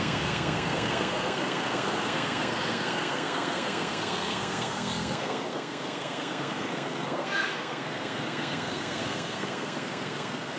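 A train running on track laid in a city street, mixed with road traffic noise. The low rumble cuts off suddenly about five and a half seconds in, and a short horn toot sounds about seven and a half seconds in.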